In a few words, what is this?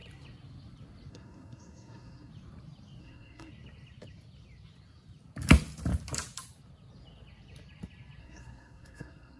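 wooden pole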